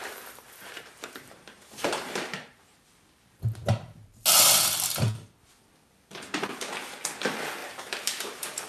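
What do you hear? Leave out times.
Coffee beans rattling as they are poured into the hopper of a De'Longhi La Specialista Arte.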